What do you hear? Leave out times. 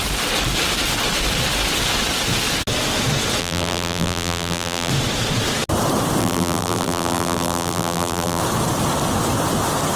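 Heavy wind-driven rain pelting a vehicle's windshield and body, with a low rumble underneath. The rain noise changes abruptly several times as the shots are cut together.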